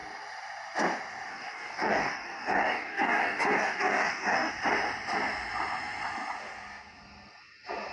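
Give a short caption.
A sound-fitted OO gauge model steam tank locomotive plays a steady steam hiss.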